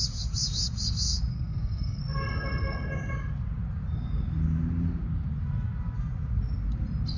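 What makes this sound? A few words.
insect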